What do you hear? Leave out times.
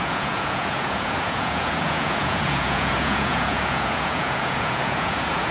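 Steady, even hiss of rushing water from heavy rain and a flooded stream, with a faint low rumble underneath.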